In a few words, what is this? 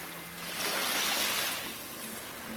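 waves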